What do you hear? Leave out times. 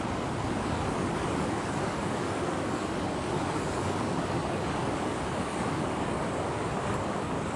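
Heavy surf breaking and churning against rocky volcanic cliffs: a loud, steady rush of white water with no pauses between waves.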